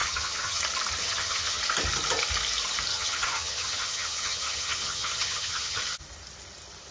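Wet onion-tomato paste sizzling and crackling as it is poured into hot oil in a kadai. The sizzle cuts off suddenly about six seconds in, leaving only a faint hiss.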